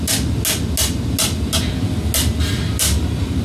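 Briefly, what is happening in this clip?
A street hockey ball bouncing off a hockey stick blade as it is juggled.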